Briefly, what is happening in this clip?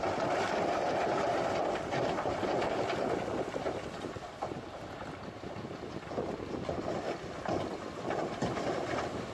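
Dump truck's diesel engine running while its raised tipper bed empties a load of rocky soil.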